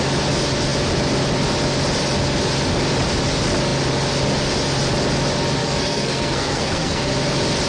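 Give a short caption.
Boat engine running steadily at cruising speed, a constant low hum with a steady rush of water beneath it.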